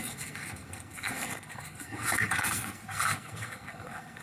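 A small cardboard box being handled and pried at by hand: a few short, faint scrapes and rubs of card, about a second in, twice around two and a half seconds, and once more past three seconds.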